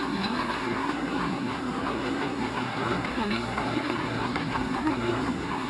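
A low, steady droning hum made of several held low tones.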